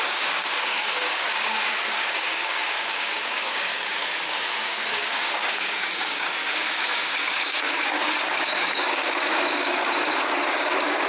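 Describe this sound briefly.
Motorised Tomica toy train's small electric motor whirring steadily, with its wheels rattling on plastic track.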